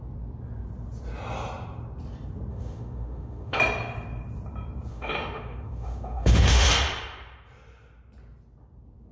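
Barbell loaded with 350 lb of bumper plates set back down on the gym floor after a deadlift rep: one heavy thud with a metallic clank about six and a half seconds in, ringing out over about a second. Before it come fainter knocks and rattles of the bar and plates during the pull.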